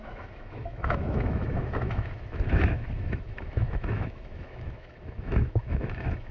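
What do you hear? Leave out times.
Underwater noise from a camera moved through the water of a fish cage.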